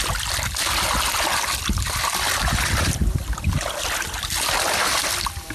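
Shallow muddy water sloshing and splashing in uneven surges, as if stirred by hands or feet, over a low rumble.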